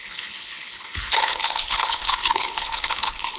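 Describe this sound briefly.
Wire whisk beating egg yolk, sugar and cornstarch into a thick paste in a glass bowl, a dense scratchy stirring with fine clicks of the wires on the glass.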